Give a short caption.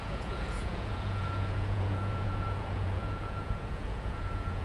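Steady outdoor rumble and hiss.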